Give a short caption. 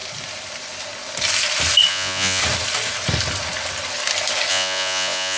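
Sliced red and white onions sizzling in hot oil in a wok, stirred with a wooden spatula that knocks against the pan now and then.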